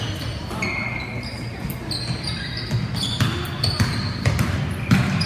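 Basketball being dribbled on a hardwood gym floor, several bounces, with short sneaker squeaks as players cut on the court.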